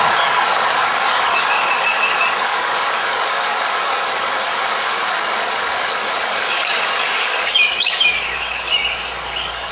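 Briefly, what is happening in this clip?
Flowing river water with a fast, evenly repeated high ticking call over it, fading away.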